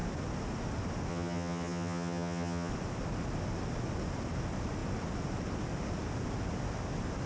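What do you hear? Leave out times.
Waterfall and rapids rushing over rock ledges.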